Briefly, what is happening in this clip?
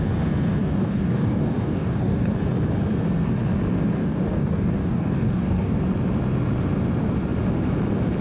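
Kawasaki Ninja 250's parallel-twin engine running at steady highway speed, heard from the rider's seat under heavy wind rush on the microphone.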